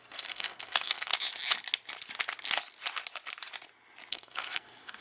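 Foil wrapper of a Pokémon trading card booster pack crinkling and tearing as it is ripped open by hand: a dense run of sharp crackles for about three and a half seconds, then softer rustles with a couple of short crinkles as the cards are slid out.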